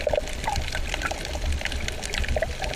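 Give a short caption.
Water sound heard through a camera underwater while snorkelling: a steady watery rush with bubbling, sprinkled throughout with many small sharp clicks.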